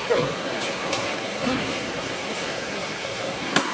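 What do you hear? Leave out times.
Steady whooshing hum of an electric air blower keeping inflatable decorations inflated.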